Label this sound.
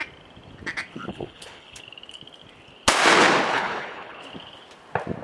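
shotgun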